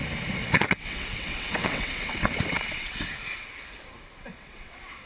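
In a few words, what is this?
zip line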